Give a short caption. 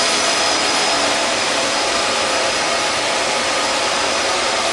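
Steady rush of cooling fans from rack-mounted network switches and servers, with several faint steady whining tones over the noise.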